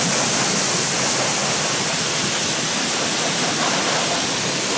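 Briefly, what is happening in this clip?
Pressure-washer water jet spraying against a car's alloy wheel and tyre, a steady hiss and spatter that swells and eases a little as the jet is moved around the wheel.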